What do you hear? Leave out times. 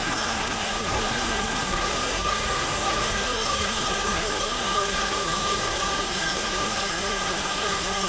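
A model flying wing's motor and propeller, heard from the on-board camera: a steady whine over wind rush.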